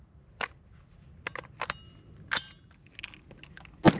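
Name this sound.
rifle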